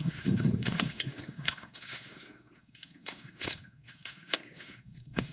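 Hand pruning shears snipping thin dry custard apple twigs, a string of sharp snips a second or so apart, with the branches rustling in between.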